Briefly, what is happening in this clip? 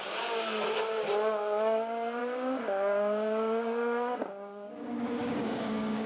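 VW Golf Mk3 hillclimb car with a 1984 cc 20-valve engine and sequential gearbox accelerating hard close by.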